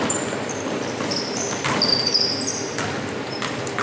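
Basketball play on a court: several short, high sneaker squeaks and a few thuds of the ball bouncing, the loudest about two seconds in, over a steady crowd murmur.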